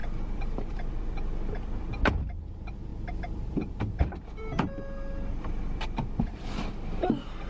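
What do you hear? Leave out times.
A car's driver door being opened and shut as the driver gets out and back in, with several sharp knocks and two short steady beeps over a steady low rumble.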